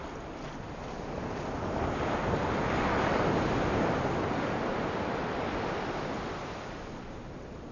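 Ocean surf: a wave rushing in, swelling about two seconds in, loudest around three to four seconds, then easing back to a steady background wash by about seven seconds.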